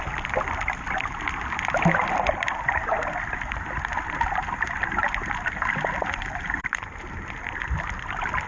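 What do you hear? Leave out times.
Underwater water noise: steady rushing and gurgling water with a low rumble and small crackles.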